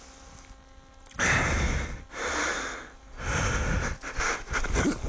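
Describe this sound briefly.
Hard breathing and scuffing of boots on a steep, loose dirt slope as a person runs down it and slips.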